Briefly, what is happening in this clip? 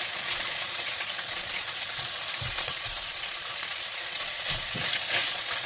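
Sugar-cured pork tocino sizzling steadily as it fries in a little oil, after its braising water has cooked off. Tongs knock sharply against the pan a few times as the slices are turned.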